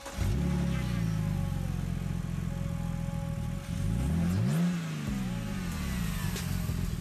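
2008 BMW 328i's 3.0-litre straight-six starting with a quick flare in revs and settling to idle, then revved once about four seconds in, rising and falling back to idle, breathing through a newly fitted open cone air filter.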